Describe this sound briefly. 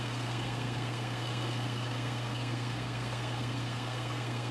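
Mastercool portable refrigerant recovery machine running with a steady hum while purging.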